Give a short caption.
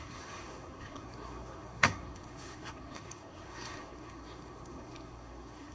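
Hands rubbing a spice coating into raw butterfish on a wooden cutting board: soft wet squishing.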